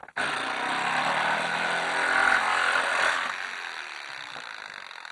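Electric jigsaw switching on about half a second in and cutting through ABS plastic from a vacuum cleaner housing. It is loudest for the first three seconds, then runs on quieter.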